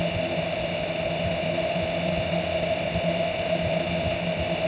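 Steady low background hum with a faint constant whine, unchanging throughout: room tone, with no distinct handling sounds standing out.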